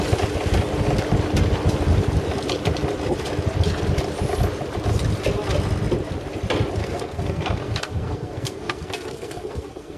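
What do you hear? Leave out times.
Wind buffeting the microphone on the deck of a fishing boat at sea.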